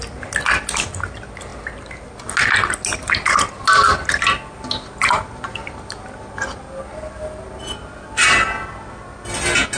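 Pieces of mangur catfish being washed by hand in water in a steel vessel: faint, irregular splashes and wet squelches in short bursts with pauses between.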